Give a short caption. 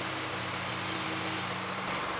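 16 HP engine of a horizontal band sawmill running steadily at working speed while the band blade saws through a teak log.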